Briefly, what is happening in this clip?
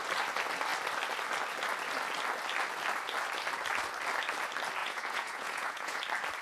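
Audience applause.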